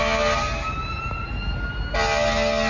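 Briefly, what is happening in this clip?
Emergency vehicle siren wailing.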